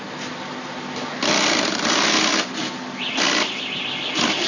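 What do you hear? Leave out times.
Industrial single-needle cylinder-bed sewing machine stitching in repeated short bursts, stopping and starting as the work is guided through, with a steady hum between the bursts.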